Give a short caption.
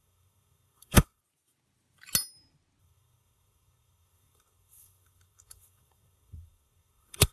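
Brushed-chrome Zippo 200 windproof lighter being handled: its hinged metal lid clicks open and snaps shut with several sharp metallic clinks, a couple of them ringing briefly. Softer handling noises come in between.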